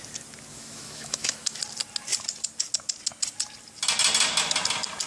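Four-week-old American pit bull terrier puppies scrabbling about their pen: a run of sharp clicks of claws on the concrete and wire, then about halfway through a burst of scratching and scraping.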